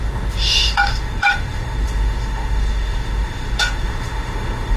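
A plate clinking against a frying pan as sliced mushrooms are scraped off it into the pan with a wooden spoon: three sharp ringing clinks, the loudest about one and a half seconds in, with a short hiss just before the first.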